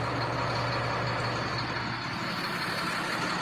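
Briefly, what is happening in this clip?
Caterpillar 3126 diesel engine of a Ford F650 truck idling steadily.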